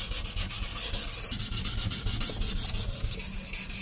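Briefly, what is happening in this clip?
Hand sanding a steel scissor blade with sandpaper: fast back-and-forth rubbing strokes of abrasive on metal.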